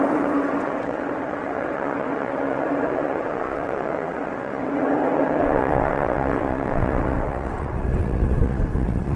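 Airbus A220-300's Pratt & Whitney PW1500G geared turbofans running as the jet moves along the runway: a steady hum over a broad rush of jet noise. About five and a half seconds in, a deeper low rumble comes in and the hum fades out.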